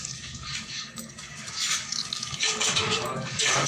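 Hands squeezing and rubbing handfuls of wet chopped cabbage in a steel bowl: irregular crunching and squishing, louder in the second half.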